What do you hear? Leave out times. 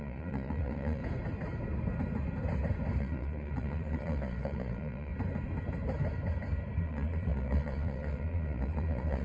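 Freight train tank cars rolling past at speed.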